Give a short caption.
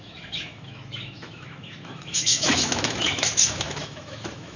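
Domestic pigeons flapping their wings in short flurries, several times over, with quieter gaps between.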